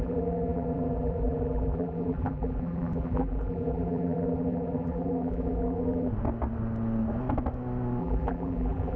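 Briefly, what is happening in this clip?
BMW S1000RR's inline-four engine running loud through its exhaust while under way.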